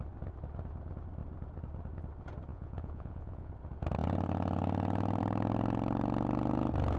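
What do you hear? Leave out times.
Harley-Davidson Forty-Eight's air-cooled V-twin through a Vance & Hines exhaust.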